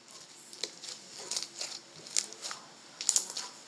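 Slime being squeezed and worked in the hands, giving a string of sharp little clicks and pops at uneven intervals.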